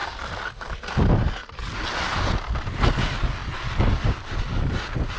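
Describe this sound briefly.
Skis sliding and scraping over snow on a descent, an uneven hiss that swells and fades with each turn, over a low rumble of wind buffeting the camera microphone.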